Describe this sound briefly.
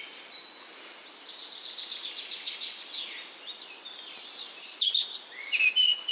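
Woodland songbirds singing: repeated short phrases and trills from several birds.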